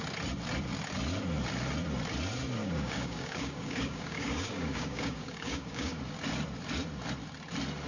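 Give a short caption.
Mercedes-Benz OM617 five-cylinder diesel engine running on its newly fitted M injection pump.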